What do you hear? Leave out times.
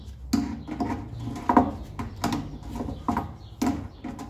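Irregular clicks, taps and light knocks, some in quick clusters, as an air compressor's tube and its fitting are handled and worked into their connection by hand.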